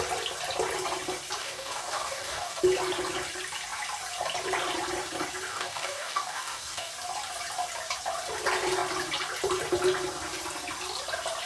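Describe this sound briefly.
Hot water splashing in a bathroom sink as a double-edge safety razor is swirled in it to warm it up before shaving.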